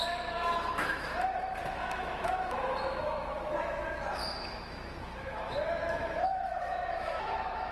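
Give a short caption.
Basketball game in a large gym: the ball bouncing on the wooden floor amid players' voices calling out, echoing in the hall.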